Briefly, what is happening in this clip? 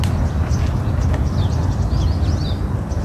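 Small birds chirping in short, scattered calls over a steady low rumble.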